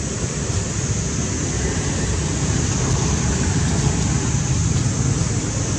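Steady outdoor background noise: a low wind rumble on the microphone under a constant high hiss, with no distinct events.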